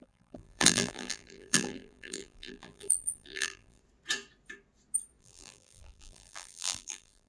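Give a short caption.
Metal tools knocking and clicking on the seized valve fitting of an old brass blow torch held in a vise.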